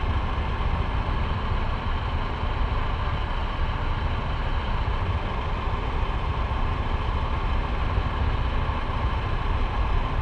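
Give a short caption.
Motorcycle engine running steadily, with a constant noise that does not change for the whole stretch.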